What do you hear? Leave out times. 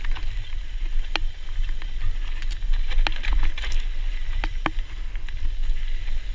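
Mountain bike descending a dry, loose dirt trail: tyres crunching and skidding over loose soil and stones, with frequent sharp rattles and knocks from the bike over bumps. A steady low rumble runs underneath.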